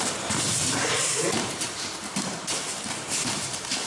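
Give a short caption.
Irregular quick knocks, thuds and scuffs of barefoot partners sparring on mats in a large hall, with voices in the background.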